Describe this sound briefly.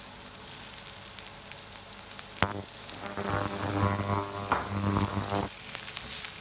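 Sliced onion and carrot sizzling in hot oil in a stainless steel frying pan, with scrapes and clicks of a wooden spatula stirring.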